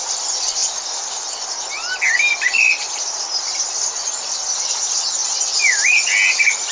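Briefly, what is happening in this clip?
Birdsong.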